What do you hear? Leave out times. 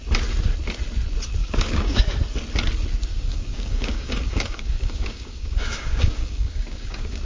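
Mountain bike, a Niner Jet 9 RDO, ridden fast over dirt singletrack. Wind buffets the microphone with a steady low rumble, the tyres roll over the dirt, and the bike rattles and clicks over bumps.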